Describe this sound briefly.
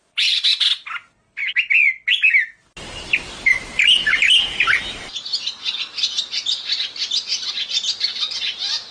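A rapid succession of different birds' songs and calls: chirps, trills and whistled phrases.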